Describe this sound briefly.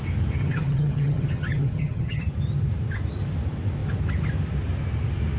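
Yellow-vented bulbul calling: scattered short chirps.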